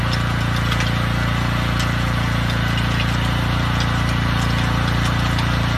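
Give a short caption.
Walk-behind cultivator (power tiller) engine running steadily under load as it cuts a furrow through the soil, growing gradually louder as the machine comes closer.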